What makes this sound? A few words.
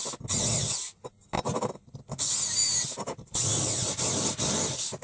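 electric drill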